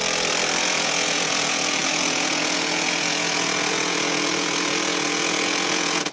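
Minigun, an electrically driven rotary-barrel machine gun, firing one long continuous burst: a steady, dense stream of shots too fast to tell apart, cutting off abruptly near the end.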